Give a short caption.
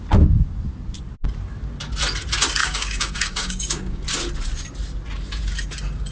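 A bunch of keys jangling in clusters as a hand unlocks a steel security grille and the front door's deadbolt.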